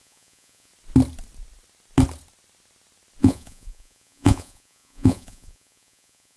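Five dull knocks, roughly a second apart, each trailing off in a short low rumble, with nothing else audible between them.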